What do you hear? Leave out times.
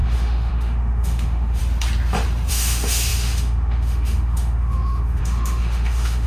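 Steady low hum under light handling noises: soft rustles, scrapes and taps of someone shifting on a sheet of OSB and marking with a pen.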